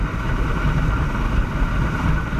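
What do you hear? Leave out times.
Helicopter hovering close overhead: a steady turbine whine and rotor noise, with heavy low wind rumble on the microphone.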